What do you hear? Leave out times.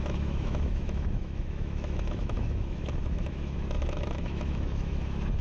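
A motor vehicle's engine running steadily at speed, with road and wind noise and scattered clicks.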